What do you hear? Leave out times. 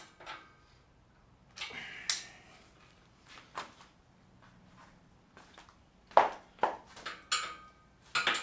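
Ratchet wrench working a bolt on a steel dumbbell rack.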